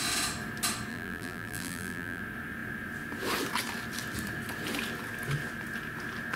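Pembroke Welsh corgi taking a piece of food from a hand and chewing it: soft rustles, small clicks and mouth smacks. A steady high hum runs underneath.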